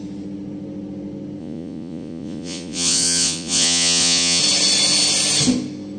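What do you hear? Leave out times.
Cordless drill-driver driving a screw through a lever door handle's rose into a wooden door.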